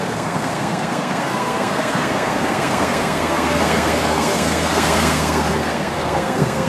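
Steady wash of roadside noise from a waiting crowd and wind. A low engine hum rises in the middle from an approaching police escort motorcycle.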